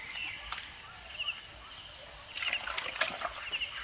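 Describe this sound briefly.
Rural outdoor ambience.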